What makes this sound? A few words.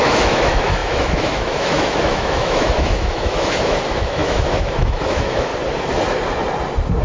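freight train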